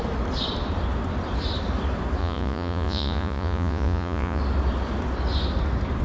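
Outdoor ambience: a bird giving short high chirps about once a second, over a steady low rumble and hiss.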